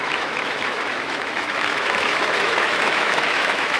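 Audience applauding, swelling louder about two seconds in.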